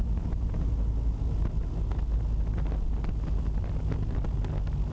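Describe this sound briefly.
Aviat Husky A-1C's piston engine and propeller droning steadily in the cockpit on final approach to landing, with wind buffeting the microphone.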